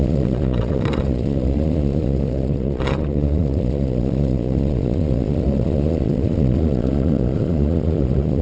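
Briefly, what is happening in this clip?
Steady low rumble of a Xiaomi M365 electric scooter ride: wind on the microphone and the tyres rolling over pavement, with sharp clicks and knocks now and then as it goes over bumps.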